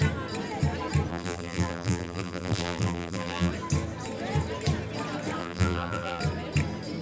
Fragment del Bureo organitzat pel bar l'Ovella Negra de Castelló de la Plana durant les Festes de la Magdalena 2022. La peça interpretada són les Marineries de Castelló.
Castelló / Castellón, Comunitat Valenciana, España, 22 March 2022